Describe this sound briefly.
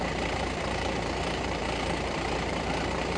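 Mobile crane's diesel engine running steadily at a constant, unchanging level.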